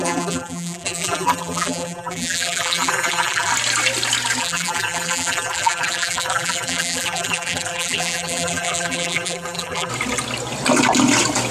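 Tank toilet flushing: water rushes and swirls down the bowl for several seconds, with a brief louder burst near the end before it dies down.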